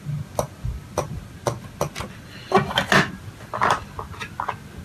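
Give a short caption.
Irregular light clicks and taps of plastic lenses being set into and lifted out of the cups of a plastic UV lens tester and laid down on a table.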